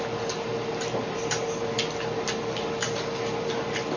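Close-up chewing of crispy fried chicken tenders: irregular sharp crunching clicks, a few each second, over a steady faint hum.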